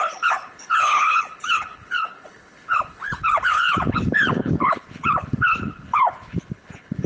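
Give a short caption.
A pack of 13-inch beagle hounds baying in quick, overlapping yelps as they run a rabbit's track.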